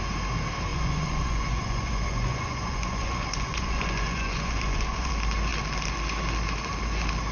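Gas stove burner running under a pressure cooker boiling goat legs: a steady low rumble of the flame with a hiss over it, and a few crackles about two and a half to three and a half seconds in.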